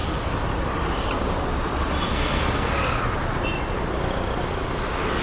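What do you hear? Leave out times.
Motorcycle ridden slowly through street traffic: a steady low engine drone mixed with road and traffic noise.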